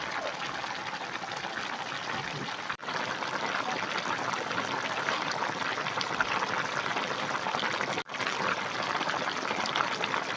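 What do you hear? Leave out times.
Cassava-shoot and chicken soup boiling hard in a wok, a steady bubbling and crackling, broken by three brief cuts.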